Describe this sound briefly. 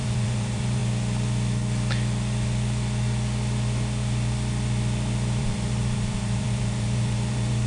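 Steady low electrical hum with a faint hiss, unchanging throughout.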